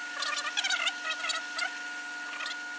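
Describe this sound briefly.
Drill press running with a steady motor whine while a twist drill bores a pilot hole of just under 1/4 inch into steel bar stock.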